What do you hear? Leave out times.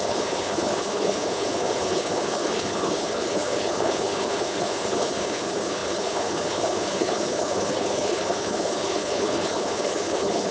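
Homemade electric sawdust grinder running steadily while wood shavings are fed into it: a continuous grinding rush over a steady motor hum.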